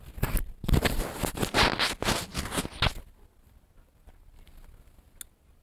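Metal spatula scraping and stirring whole spices (cumin seeds, bay leaf, cloves, cardamom) frying in hot oil in a stainless steel pan, with light sizzling. The stirring stops about three seconds in, leaving only a few faint ticks.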